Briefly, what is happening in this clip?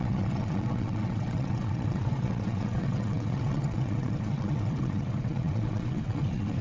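Hot rod coupe's engine idling with a steady low rumble as the car rolls slowly on grass, no revving.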